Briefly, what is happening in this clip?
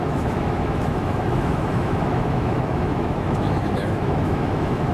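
Steady road and engine noise inside a moving car's cabin, with a few faint brief sounds over it.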